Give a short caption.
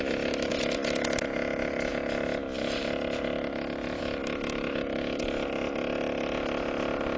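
27cc two-stroke gas engine of an FG large-scale RC truck, running loudly at a steady, unchanging speed.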